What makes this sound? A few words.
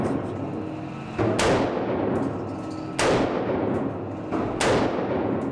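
rifle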